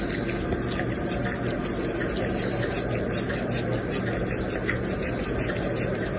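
A small dog licking ice cream out of a small cup: quick, wet lapping with many small irregular tongue clicks and smacks, over a faint steady hum.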